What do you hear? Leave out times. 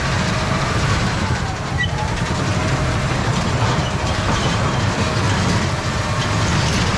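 Farm tractor engine running steadily and loudly, with a deep, even engine note and a faint whine above it.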